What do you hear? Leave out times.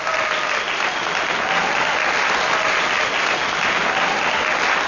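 Audience applause.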